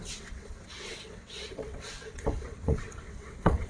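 A handheld eraser wiping a whiteboard in several short rubbing strokes, with a few knocks of the eraser against the board in the second half.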